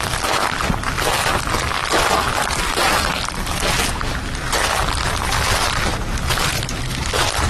Soundscapes > Nature
Footsteps Gravel some wind
wind, field-recording, Footsteps, Australia, nature, bush, Gravel